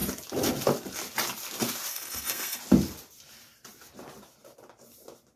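A cardboard product box is being handled and turned on a tabletop, with scraping and rustling of the cardboard. A sharp knock comes just after the start and another about two and a half seconds in, and the handling is quieter after that.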